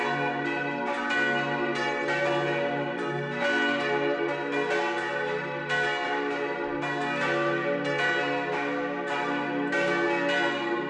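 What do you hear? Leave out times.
Full peal of a parish church's bells, the main four tuned D, F-sharp, A and B, ringing together. The strokes overlap in a steady, unbroken stream of ringing tones.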